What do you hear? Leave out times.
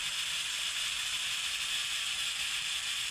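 Battery-powered toy locomotive's small electric motor and plastic gears running, a steady, unbroken whirring hiss heard close up from a camera mounted on the moving train.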